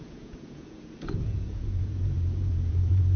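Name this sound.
motor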